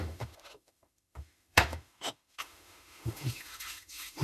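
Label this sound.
food preparation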